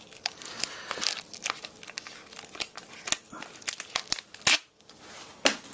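Clear plastic packaging crinkling and crackling as an iPod nano is worked free of its holder, in irregular crackles and clicks with a couple of sharper snaps near the end.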